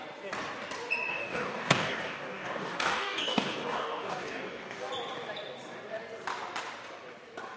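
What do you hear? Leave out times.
Badminton rally in a large, echoing sports hall: sharp racket strikes on the shuttlecock.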